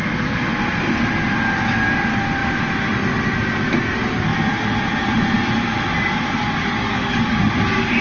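Electric train running along the line, heard from inside the front of the train: a steady rumble of wheels on rail with faint whining tones above it, and a sharp click near the end.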